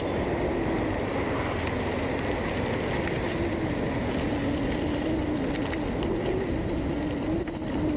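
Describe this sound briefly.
Wind rushing over a handlebar-mounted camera's microphone while riding a bicycle on asphalt.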